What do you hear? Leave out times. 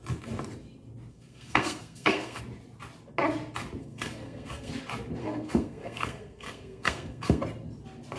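Chef's knife chopping an onion on a cutting board: irregular sharp knocks of the blade hitting the board, a dozen or more spread unevenly, with soft cutting sounds between them.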